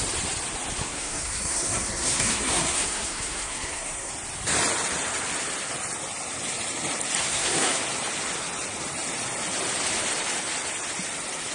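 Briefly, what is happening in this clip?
Small sea waves washing and breaking on a sandy beach, a steady hiss that swells and eases.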